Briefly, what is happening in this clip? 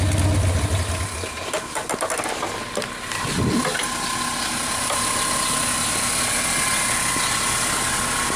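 Motorcycle running with wind noise on the microphone.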